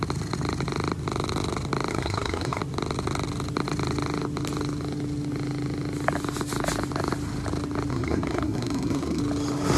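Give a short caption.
Egyptian Mau cat purring steadily close to the microphone, a continuous low rhythmic rumble.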